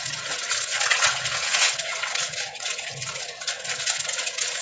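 Aluminium foil crinkling and crackling in irregular little bursts as hands roll and press it tightly around a raw meat roll.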